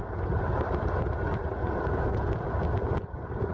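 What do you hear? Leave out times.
Road noise from a moving car: a steady low rumble with wind on the microphone and many small scattered clicks.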